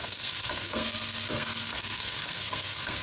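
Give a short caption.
Sliced onions sizzling as they fry in hot oil and ghee, with a slotted spatula clicking and scraping against the pot as they are stirred.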